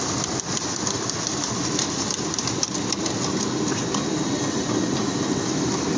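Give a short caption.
Potato fries deep-frying in hot oil in a large street-stall fryer: a steady sizzle with crackling ticks, and a few light knocks as the wire fry basket is shaken.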